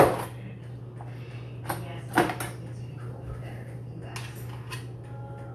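A metal serving spoon clanking and knocking against a pot and plate as mashed potatoes are scooped and served. There is one loud clank just after the start, then several lighter knocks spread through the rest.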